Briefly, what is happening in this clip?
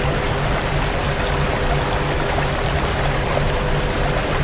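Steady recorded rain, an even unbroken hiss of falling rain. Low steady tones run underneath it, and a slightly higher tone comes and goes.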